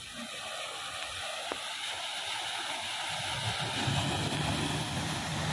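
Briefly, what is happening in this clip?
Tyres swishing through standing floodwater as a car drives past.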